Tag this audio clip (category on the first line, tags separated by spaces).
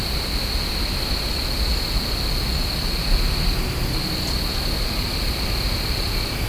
Soundscapes > Nature
Crickets Field-recording Nature Night Peaceful Spring Wind